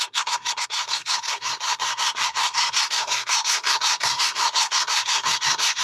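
Metal axe head rubbed by hand back and forth on a sheet of sandpaper to take the rust off its pitted face. The rasping strokes come quickly and evenly, several a second, and stop suddenly near the end.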